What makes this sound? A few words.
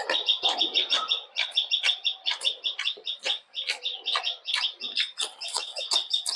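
bird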